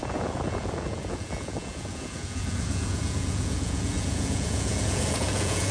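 BNSF diesel freight locomotives approaching and passing close at speed: a deep, steady engine drone with rumble that grows louder about two and a half seconds in.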